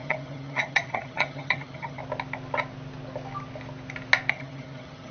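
Light clicks of small recoil-starter parts being handled as the pawl and its little spring are seated on the pulley of a snowmobile recoil starter: a quick run of clicks in the first three seconds and two sharper ones about four and a half seconds in, over a steady low hum.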